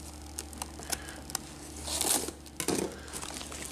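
Kitchen knife working at a plastic-wrapped cardboard box: scattered clicks and scrapes, then a short rasp of blade and crinkling plastic about two seconds in.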